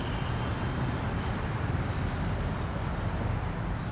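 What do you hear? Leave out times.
Steady low rumble of city traffic.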